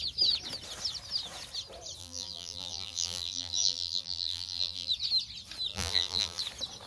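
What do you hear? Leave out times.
Newly hatched chicks peeping: a few sparse high peeps.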